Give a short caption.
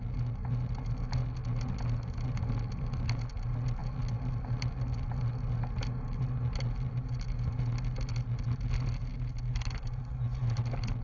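Wind buffeting an action camera's microphone on a racing bicycle moving fast in a pack: a loud, steady low rumble mixed with road and tyre noise.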